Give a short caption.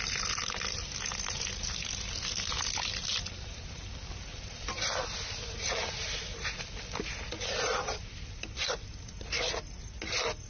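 A curry being stirred in a cooking pan.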